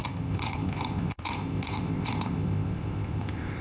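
About a dozen light, sharp clicks in the first two and a half seconds, as from a computer mouse and keys, over a steady low hum of room and microphone noise.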